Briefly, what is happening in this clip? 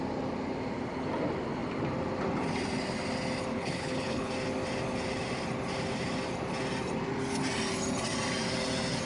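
Atlas 330.1 crane's hydraulic system running as its control levers are worked.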